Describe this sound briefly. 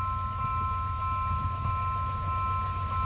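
C36-7i diesel locomotive hauling a freight train as it approaches, a steady low engine rumble. Over it sounds a steady high two-note tone with faint regular pulses.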